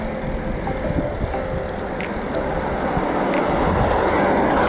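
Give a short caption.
Steady road and wind noise with traffic.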